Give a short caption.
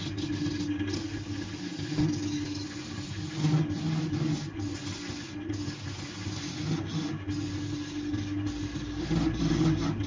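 Wood lathe running steadily with a low motor hum while a turning tool cuts into the spinning wooden blank, a continuous scraping hiss of shavings.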